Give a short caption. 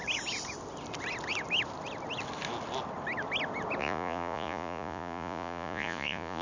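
Canada goose goslings peeping: many short, high, rising-and-falling peeps in quick clusters.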